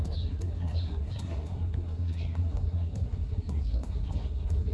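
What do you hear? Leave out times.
Young macaque grooming a man's hair: scattered soft clicks and rustles of fingers and lips picking through the hair, over a low steady rumble.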